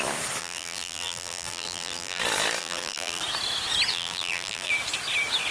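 Birds chirping faintly over a light outdoor hiss, with a single sharp click about halfway through.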